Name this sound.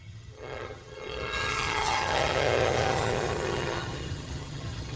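freight train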